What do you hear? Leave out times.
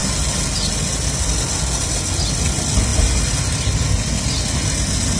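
Electric rotisserie turning meat over charcoal: a steady low hum with faint ticking.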